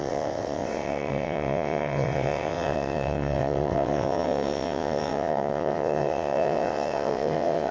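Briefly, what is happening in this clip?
Scuba breathing heard underwater.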